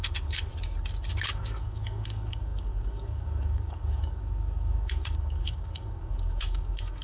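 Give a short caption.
Irregular small clicks and taps of hand tools and small parts being handled while repairing a Bluetooth speaker's micro USB charging port.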